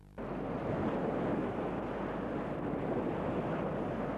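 Steady rushing of wind on the camcorder microphone mixed with small waves washing onto a pebbly shore. The sound cuts out for a moment just after the start.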